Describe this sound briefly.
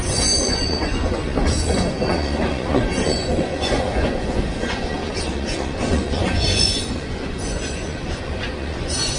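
Empty open-top freight cars of an aggregate train rolling past: a steady rumble of steel wheels on rail.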